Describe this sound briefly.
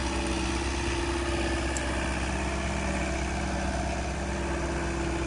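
New Holland 80-66S tractor's four-cylinder diesel engine running steadily under load as it pulls a subsoiler through the field. The sound grows louder as the tractor comes close.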